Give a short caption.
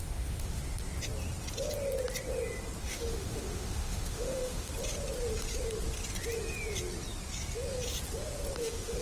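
Doves cooing.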